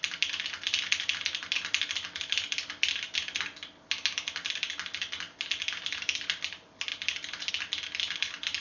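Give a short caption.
Fast, continuous typing on a TGR Jane V2 ME custom mechanical keyboard: O-ring mounted, polycarbonate plate, lubed and filmed polished Cherry MX Brown tactile switches (an MX Black on the spacebar), and GMK doubleshot ABS keycaps. The keystroke clacks come in a dense stream with a few short pauses.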